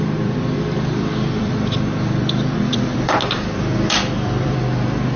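A few small clicks, then several sharp knocks of a small tube of Goop adhesive being handled and set down on a wooden ledge, over a steady low hum.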